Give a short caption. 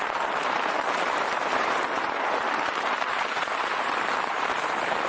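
Steady rushing, crackling noise of a downhill ride: tyres rolling over the track and wind past the camera.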